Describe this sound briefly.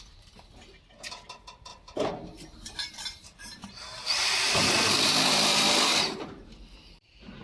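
Cordless power drill/driver running in short bursts while driving screws during assembly of a metal gas grill.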